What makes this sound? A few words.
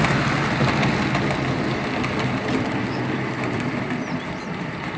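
model train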